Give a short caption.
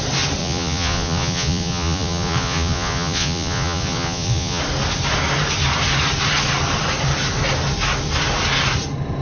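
Airbrush blowing a steady hiss of air over a freshly painted lure to dry the paint.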